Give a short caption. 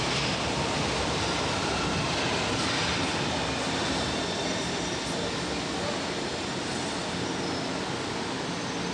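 São Paulo Metro train running along the platform: a steady rumble of wheels on rail.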